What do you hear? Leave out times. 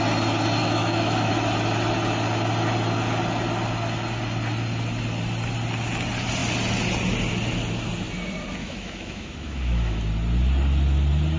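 Diesel engines of heavily loaded log trucks running on a dirt road: one truck passes close and its engine fades away.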